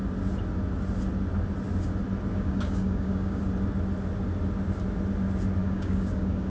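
Electric hair clippers buzzing steadily as they shave the last stubble close to a scalp.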